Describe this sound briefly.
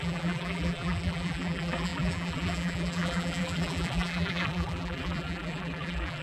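Kobelco long-reach excavator's diesel engine running steadily as the machine works.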